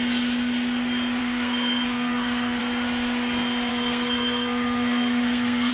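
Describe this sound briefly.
A machine running with a steady hum and a low, even drone, with a few short hissy ticks.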